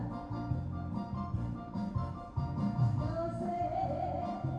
Yancheng, Kaohsiung - Community Activity Center